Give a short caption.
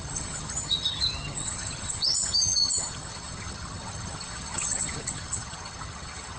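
River water flowing.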